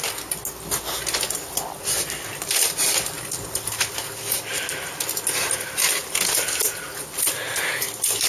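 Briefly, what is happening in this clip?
Scattered light plastic clicks and clatter from a robotic toy dog as a chocolate Labrador noses and mouths it, with a few short hissy patches in between.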